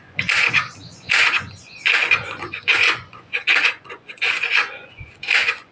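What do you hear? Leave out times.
Knife slicing through a tomato onto a cutting board, a dozen or so cuts at an even, unhurried pace, each ending in a short tap of the blade on the board.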